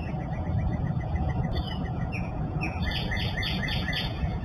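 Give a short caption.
Songbirds singing: northern cardinals and Carolina wrens.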